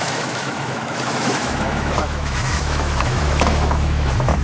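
Motorboat engine running steadily with a low drone, over wind and water noise; the drone comes in about one and a half seconds in.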